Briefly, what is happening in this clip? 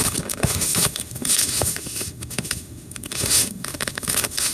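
Handling noise from a phone being picked up and moved about.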